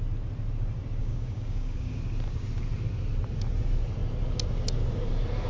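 Steady low rumble, with a few faint sharp ticks about four and a half seconds in.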